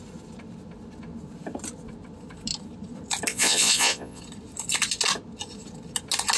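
Paper pull-tab lottery ticket having its tabs torn open: three short rips, starting about two and a half seconds in.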